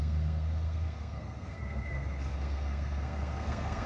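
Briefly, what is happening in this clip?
Heavy diesel semi-truck engines on a road. One truck pulls away through several gears.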